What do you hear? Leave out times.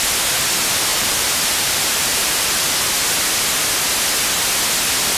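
Loud, steady static hiss, strongest in the high range, unchanging throughout, with no other sound.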